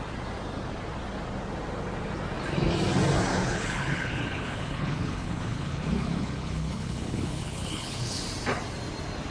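City road traffic: a steady rumble of vehicle engines and tyres, with a louder vehicle going by about three seconds in and a short sharp sound near the end.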